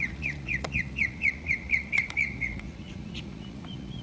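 Osprey alarm calling from its nest: a rapid run of about a dozen sharp, down-slurred whistles, about four a second, that stops nearly three seconds in, followed by a few fainter short notes. It is a warning at intruders too close to the nest.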